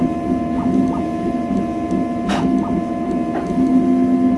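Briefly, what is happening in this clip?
CoreXY conveyor-belt 3D printer running.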